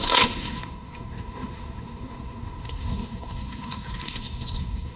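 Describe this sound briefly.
Fluffy white slime squeezed and pulled apart by hand, giving loud, dense crackling and tearing in repeated bursts.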